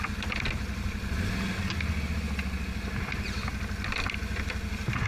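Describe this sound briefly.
Quad bike (ATV) engine running at low speed.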